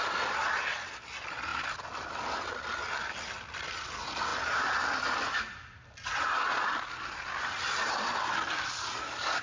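Steel hand trowel scraping and smoothing wet fast-setting cement patch over a concrete floor in repeated sweeping strokes. The sound breaks off briefly about six seconds in and again just before the end.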